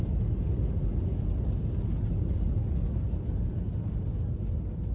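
Steady, loud rumble of a passenger jet's engines and rushing air, heard from inside the cabin during the takeoff climb.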